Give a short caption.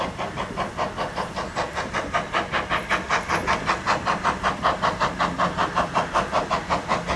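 Ivatt Class 2MT 2-6-2 tank steam locomotive No. 41312 approaching with a train, its exhaust chuffing in a fast, even rhythm that grows steadily louder.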